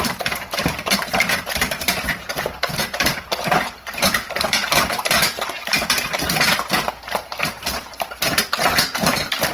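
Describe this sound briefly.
Two husky puppies eating moistened kibble from stainless steel bowls.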